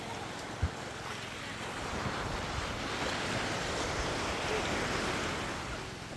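Small waves washing up on a sandy beach and over rocks: a steady rush of surf that swells in the middle and eases off near the end, with a single low thump about half a second in.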